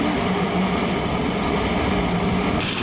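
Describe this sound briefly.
Stick (SMAW) arc welding of a root pass on a steel pipe joint: a steady hissing crackle from the arc.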